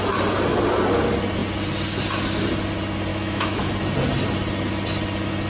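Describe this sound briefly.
Automated jug palletizer running: a steady machine hum.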